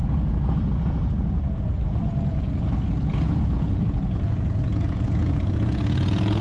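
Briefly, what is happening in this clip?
Harley-Davidson motorcycle engine running steadily at low speed, heard from the rider's seat.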